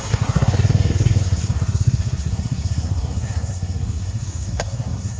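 A motor vehicle's engine running nearby: a rapid low pulse that swells about half a second in, then slowly fades.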